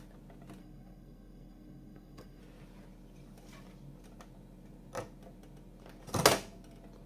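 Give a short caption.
Scattered light clicks and taps of hard plastic scale-model parts being handled and pressed together.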